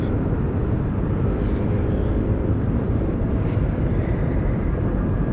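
Bajaj Pulsar NS200 single-cylinder motorcycle running steadily while being ridden along the road, a loud, even rumble with no breaks.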